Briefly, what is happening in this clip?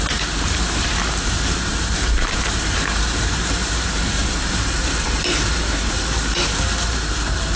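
Saucepan of sinigang broth simmering on a gas burner.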